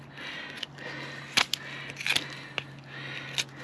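Knife cutting at a wild hog's hip joint to separate the hind quarter: quiet cutting and handling with four sharp clicks in the second half, over a steady low hum.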